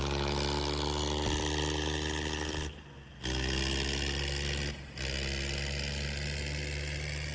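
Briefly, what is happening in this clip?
Farmtrac 60 T20 and Arjun 605 tractor diesel engines revved hard and held at high revs under heavy load, the two tractors chained back to back and pulling against each other.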